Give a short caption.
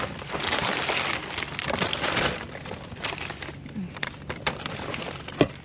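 Plastic bags, foil snack wrappers and cardboard rustling and crinkling as gloved hands rummage through a dumpster full of discarded packaging, in irregular bursts with short pauses.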